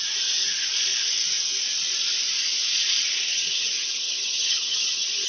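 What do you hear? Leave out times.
Batter-coated chicken breast fillets frying in hot oil in a wok, a steady sizzle throughout.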